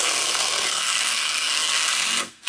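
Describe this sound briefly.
Power drill running in stop-start bursts.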